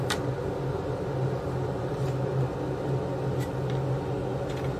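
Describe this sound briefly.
Steady low mechanical hum with a few faint clicks, broken by three brief dropouts to silence where the recording cuts.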